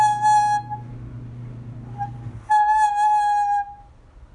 Homemade paper whistle
I literally blew on a regular sheet of paper to produce a whistle sound
home-made, homemade, instrument, whistle